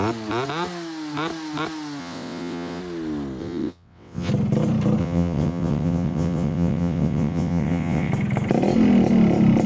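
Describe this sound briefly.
Two-stroke motorcycle exhausts with expansion chambers, heard in two short clips.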